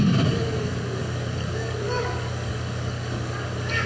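A short breath out, picked up by the microphone just after the start, then near silence over a steady low hum.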